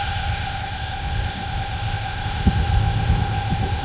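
Room tone: a steady low hum and hiss with a thin constant tone running under it.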